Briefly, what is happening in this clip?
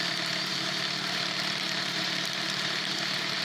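Cyclekart's small engine running, heard from on board.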